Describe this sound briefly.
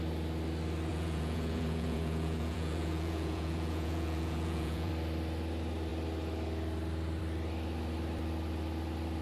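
Steady drone of a small high-wing light aircraft's engine and propeller, heard from inside the cabin, holding even power in flight.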